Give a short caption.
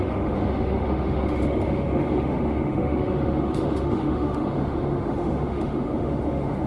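Harbour tugboats' diesel engines running steadily while working the sail training ship, a low, unbroken rumble.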